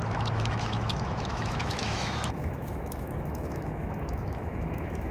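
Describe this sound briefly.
Small waves washing at a pebbly river shore: a steady low rush of water.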